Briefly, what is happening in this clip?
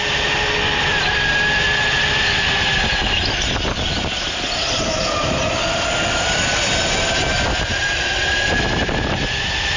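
Go-kart heard from onboard while driving: a whine that rises and falls with speed through the corners, over steady tyre and track rumble.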